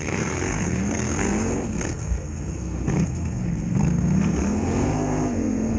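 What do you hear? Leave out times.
Polaris Scrambler XP1000 quad's twin-cylinder engine revving up and down again and again under race load, with scattered short knocks.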